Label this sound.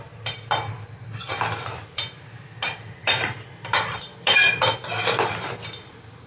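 spoon and pot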